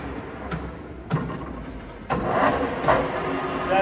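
Sharpe 18" x 80" gap bed engine lathe at its headstock speed-change levers: a few metallic clunks from the gear levers, then a little over two seconds in the spindle drive is engaged and the headstock gearing starts running, clearly louder, at a new spindle speed.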